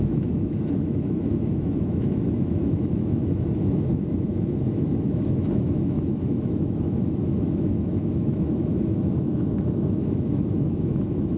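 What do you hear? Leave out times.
Jet airliner at takeoff power, heard from inside the passenger cabin: a loud, steady, low rumble of engines and airflow through the takeoff and initial climb.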